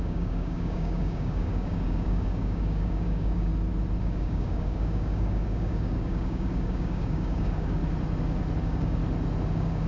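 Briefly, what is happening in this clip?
Steady drone of a vehicle driving along a road: engine hum with a few low tones that drift slightly in pitch, over a constant rush of tyre and road noise.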